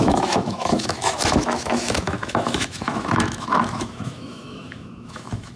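Packaging being handled and opened: rustling and crinkling with sharp crackles and clicks, dying down about four seconds in.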